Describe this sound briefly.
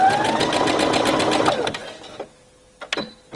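Electric sewing machine stitching through thick knitted fabric in three short runs, each starting with a rising whine as the motor speeds up, with clicks and handling noises between runs. The machine feeds the heavy knit without straining.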